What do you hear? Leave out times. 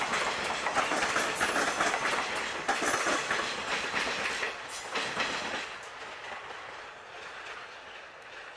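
Indian Railways passenger coaches rolling past, their wheels clattering over the rail joints in a steady clickety-clack.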